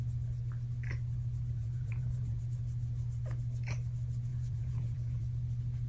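A hand rubbing and stroking a silver Bengal cat's fur: a soft, scratchy rubbing over a steady low hum, with a few brief faint squeaks or rustles.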